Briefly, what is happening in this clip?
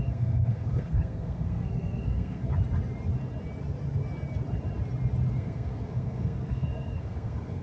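Low rumble of a moving car heard from inside the cabin.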